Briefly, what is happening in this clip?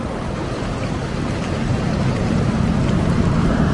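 River water flowing steadily around a wading angler.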